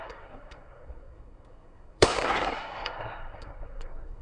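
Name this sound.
rifle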